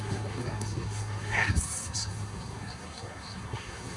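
Indistinct, low-level talking over a steady low hum, with a short rising call about halfway through and faint high chirps later on.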